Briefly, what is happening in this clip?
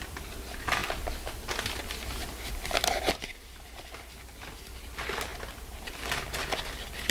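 Brown paper mailer envelope crinkling and rustling as hands open it and rummage inside, in short irregular crackles.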